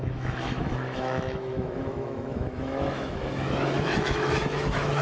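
Small propeller plane's engine droning steadily as the plane comes down in a steep dive, growing louder toward the end.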